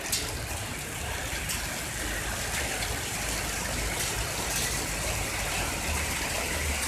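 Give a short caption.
Heavy rain mixed with small hail falling on wet paving and grass: a steady hiss scattered with sharp ticks of hailstones striking, over a low rumble.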